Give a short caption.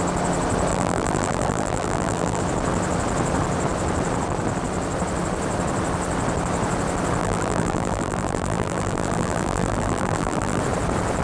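Light airplane's engine and propeller droning steadily, heard from on board in flight, with a constant low hum under a broad rush of noise.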